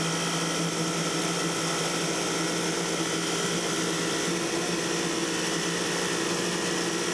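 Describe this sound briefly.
1985 Johnson 70 hp two-stroke outboard running under way, with water rushing and spraying out of the tunnel hull around the lower unit.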